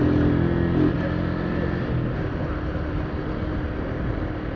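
Honda CG 150's single-cylinder four-stroke engine running while under way, its note steady for about the first two seconds and then quieter.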